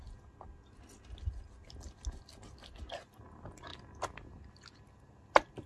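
Chef's knife cutting slashes into raw chicken thighs on a wooden chopping board, with soft wet slicing and handling of the meat and light knocks on the board. One sharper click comes near the end.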